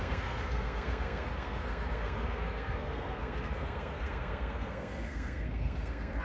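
Rumble of a freight train rolling away down the track, its rail noise thinning out about four and a half seconds in. A steady high tone starts right at the end.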